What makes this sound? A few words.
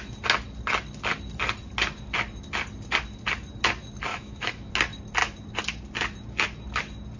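pepper shaker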